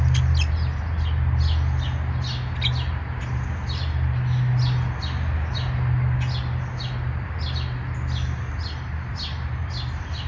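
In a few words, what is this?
bird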